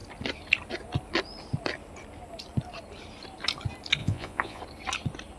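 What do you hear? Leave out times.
Chewing of fried rice and chicken eaten by hand, close to the microphone: many quick, irregular mouth clicks and smacks.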